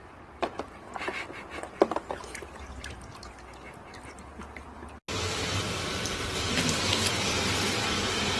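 A few faint clicks and splashes of water, then about halfway through a louder, steady whooshing of a robot vacuum cleaner running.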